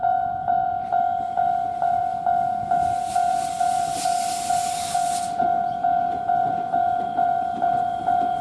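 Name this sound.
steam train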